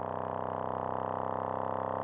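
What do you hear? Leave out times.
DB Drive WDX 6.5G2.4 6.5-inch subwoofer playing a sine sweep: a low tone rising slowly from about 62 to 65 Hz and growing a little louder, with a stack of overtones above it.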